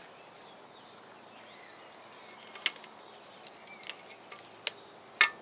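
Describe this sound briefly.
Shots from a Bear Grizzly 58-inch one-piece recurve bow.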